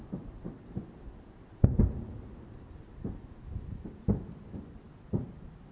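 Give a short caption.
Aerial fireworks shells bursting: a series of deep booms, each trailing off in a rumble, with smaller pops in between.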